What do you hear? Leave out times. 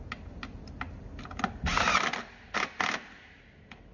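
Workshop tool sounds: sharp clicks and knocks of tools on metal parts, with a few short bursts of a power tool.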